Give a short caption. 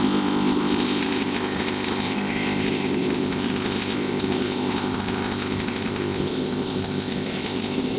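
Several quarter midget race cars' small single-cylinder engines running together as the cars circle a dirt oval, a steady, loud buzzing drone that never lets up.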